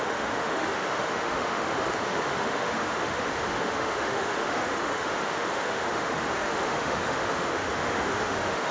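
Steady, even rushing noise with no bird calls or tapping.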